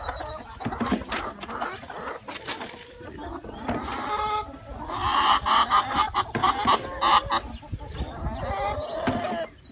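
Domestic hens clucking, with a run of repeated squawking calls about three and a half to seven and a half seconds in from a hen being picked up and held by a toddler, a sign of the bird's protest at being handled. Short scattered clicks are heard between the calls.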